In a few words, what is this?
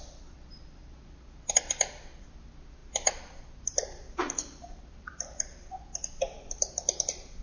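computer mouse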